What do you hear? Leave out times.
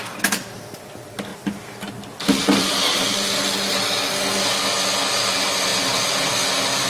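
Cordless screwdriver running steadily as it drives the screws that fix the camera to its back box, in two long runs.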